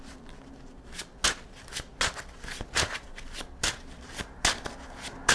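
A tarot deck being shuffled by hand: a run of quick, uneven card flicks and taps.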